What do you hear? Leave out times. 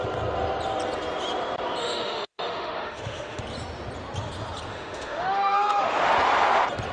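Live basketball game sound in an arena.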